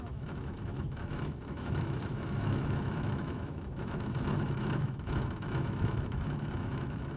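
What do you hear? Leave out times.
Chairlift ride: a steady low rumble from the moving chair and haul cable, with a few faint clicks.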